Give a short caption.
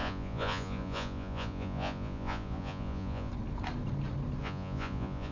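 Close-miked eating sounds of a person biting and chewing crunchy raw vegetables, the lalapan of a Sundanese meal.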